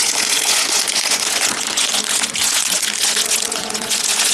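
Plastic wrapping being handled and crumpled, a run of quick, irregular crinkles and crackles.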